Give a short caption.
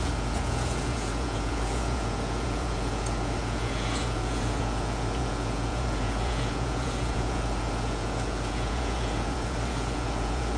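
Steady mechanical hum: a constant low drone with an even hiss, with a few faint, short ticks.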